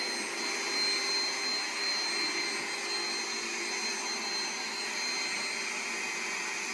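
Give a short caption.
Roomba robot vacuum running as it drives across a hardwood floor: a steady whirring hum with a constant high whine.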